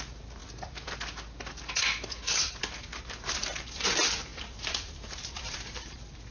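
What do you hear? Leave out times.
Clear plastic film crinkling and rustling as hands smooth and handle it.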